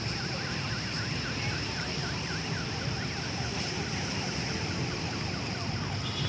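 Street traffic with a distant siren yelping, its pitch sweeping rapidly up and down for a few seconds, over a steady high-pitched hiss. A brief louder warble comes near the end.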